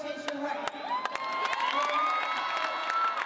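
A group cheering and clapping, with sharp hand claps and several long held whoops that start about a second in and stop just before the end.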